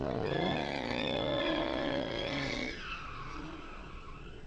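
A car engine revving hard with tyres squealing as it speeds away in a burnout, leaving tyre smoke; the sound fades out about three seconds in.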